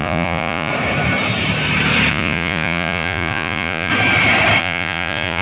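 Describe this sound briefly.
Airbus A320-family twin-engine jet airliner on final approach with gear down, passing low overhead.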